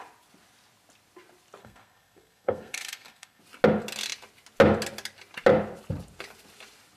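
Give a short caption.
3/8-inch ratchet with a short extension clicking as it loosens the drain plug of a Dana 44 axle.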